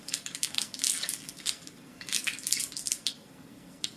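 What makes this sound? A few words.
candy wrapper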